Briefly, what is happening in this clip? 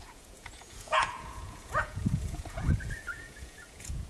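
Chihuahua barking.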